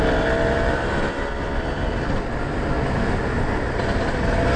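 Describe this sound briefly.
Kawasaki Ninja 150R's single-cylinder two-stroke engine pulling through the gears: its pitch climbs, drops at each shift, and climbs again. Wind rumbles on the microphone throughout.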